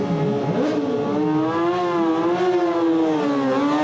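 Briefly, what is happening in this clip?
Motorcycle engine running at high revs, its pitch wavering slightly up and down.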